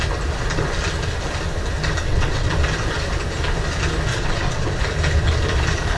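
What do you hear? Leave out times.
Heavy rain pattering steadily: a dense, irregular patter of drops.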